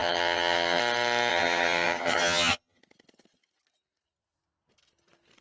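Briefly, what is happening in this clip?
Peugeot 103 Vogue moped's small two-stroke single-cylinder engine running with no exhaust pipe, a raw buzzing note.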